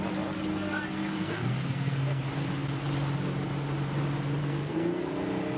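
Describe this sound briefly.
Motorboat engine running under way.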